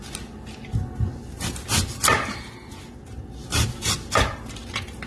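Kitchen knife cutting a white onion on a plastic cutting board: a scattering of short knocks as the blade meets the board, the two loudest about two seconds apart.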